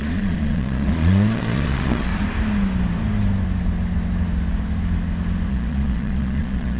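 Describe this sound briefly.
Car engine running with a loud, broken exhaust pipe.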